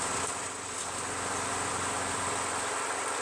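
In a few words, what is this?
lawn mower engine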